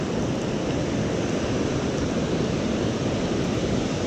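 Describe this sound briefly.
Steady rush of ocean surf washing in, with wind on the microphone.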